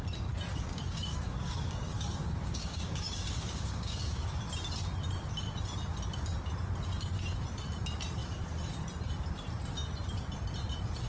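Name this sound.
metallic tinkling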